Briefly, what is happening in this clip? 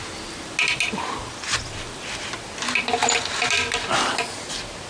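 Steel chain links and hook clinking and rattling as the chain of a shade sail is handled and hooked onto a fixture on a wooden post. The metallic clinks come in a few clusters.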